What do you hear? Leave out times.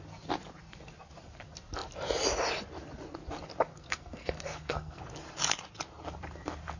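Two people eating a meal of rice, pork and chicken gizzard by hand: wet chewing and biting with irregular sharp mouth clicks and smacks.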